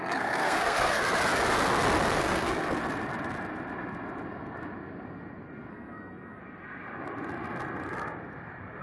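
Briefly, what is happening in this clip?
Fighter jet flying past low overhead.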